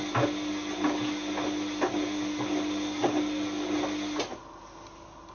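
Bosch Maxx 6 washing machine tumbling a wet wash load: a steady motor hum with irregular thuds of laundry dropping in the drum. It cuts off suddenly a little before the end as the drum stops.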